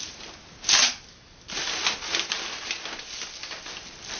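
Packing paper rustling and crinkling as hands dig through a cardboard box, with a short, louder crackle about half a second in and steady rustling after it.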